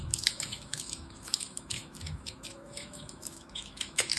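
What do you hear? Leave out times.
Utility knife blade cutting into a ball of pressed, dry soap crumbs: crunchy crackling and scraping in irregular runs, with a few louder crunches along the way.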